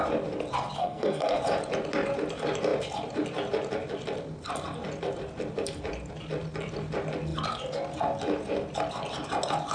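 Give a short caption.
Close, wet eating sounds of a thick wet chalk and cream paste: lips smacking and sucking the sticky paste off fingers, with many small squelches and clicks and a few sharper ones now and then.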